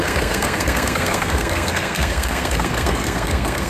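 Audience applauding, a dense even clatter of clapping over a steady low rumble.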